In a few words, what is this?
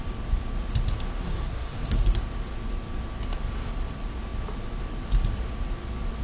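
computer mouse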